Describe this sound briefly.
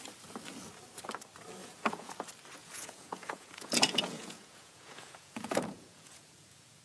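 Irregular thumps, scuffs and rustles of work on a roof: footsteps on the roof deck and a plastic tarp being handled.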